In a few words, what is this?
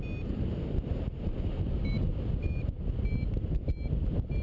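variometer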